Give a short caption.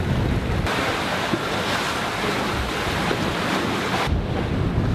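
Sailing yacht under way at sea: water rushing and breaking along the hull and in the wake, with wind buffeting the microphone. The sound shifts abruptly a few times.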